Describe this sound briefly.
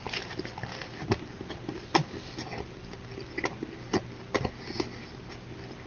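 A person chewing a mouthful of breakfast egg sandwich, faint, heard as scattered short mouth clicks at irregular intervals.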